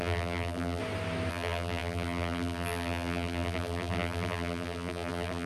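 Steady mechanical hum and hiss: a constant high whine over a low drone, unchanging throughout.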